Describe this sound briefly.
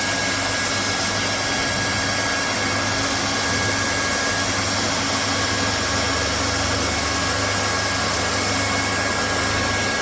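Handheld hot-air plastic welding gun running, its blower giving a steady rushing hiss with a thin motor whine as it blows hot air for welding plastic.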